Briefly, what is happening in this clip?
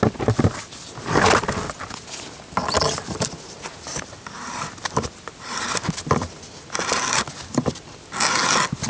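Hand wood auger biting into a log slice.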